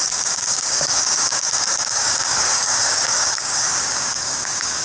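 Coriander seeds frying in hot oil in a kadai: a steady sizzling hiss with many sharp crackling pops, easing a little after about three and a half seconds.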